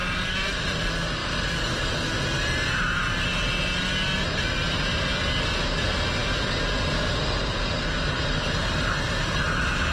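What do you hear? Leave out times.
Racing kart engine at full throttle, its pitch climbing as the kart accelerates and dropping off each time it slows for a corner, over and over. Tyre and wind noise from the moving kart run underneath.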